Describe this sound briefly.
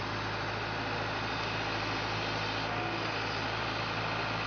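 John Deere backhoe's diesel engine running steadily while the bucket digs into soil.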